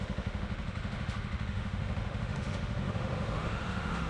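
Vehicle engine running with a steady low throb. A smooth higher whine joins in about three seconds in.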